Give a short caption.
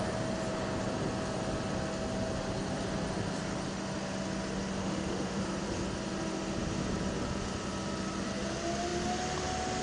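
Boat travel lift's engine running steadily with a constant hum.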